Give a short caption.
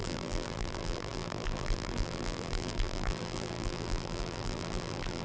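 Steady low hum of bakery machinery, with irregular light taps and knocks from hand work, ending in a run of about six quick taps.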